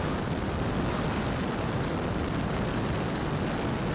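Steady rush of air and propeller noise heard from a camera mounted on an E-flite Timber X, an electric RC plane, in flight.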